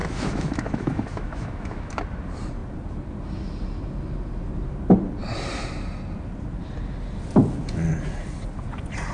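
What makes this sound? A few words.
car window knock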